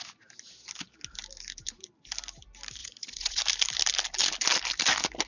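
Foil wrapper of a 2018 Diamond Kings baseball card pack being torn open and crinkled by hand: a few light rustles and clicks at first, then loud crinkling and tearing from about two and a half seconds in until near the end.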